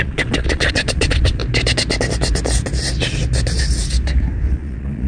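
A quick run of dry crunching and scratching clicks, several a second, that stops about four seconds in: footsteps on a floor strewn with dry leaves and wood debris.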